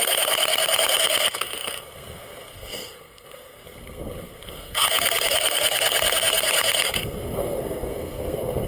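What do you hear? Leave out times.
Airsoft gun firing long full-auto bursts, a rapid even rattle of shots.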